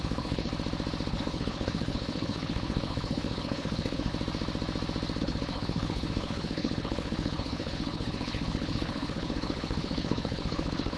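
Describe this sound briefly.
Circular sawmill's drive engine running steadily with a fast, even pulse, the large circular blade spinning free with no wood in the cut.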